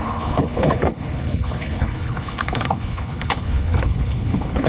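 Knocks and clatter of discarded furniture boards and a TV being moved by hand, a few sharp knocks early on, more in the middle, and the loudest clatter near the end, over a steady low rumble.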